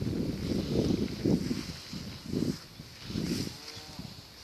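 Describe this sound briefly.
Wind gusting on the microphone.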